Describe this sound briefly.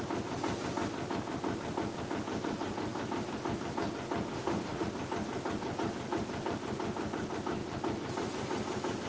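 Narrowboat diesel engine idling steadily with a rapid, even pulsing.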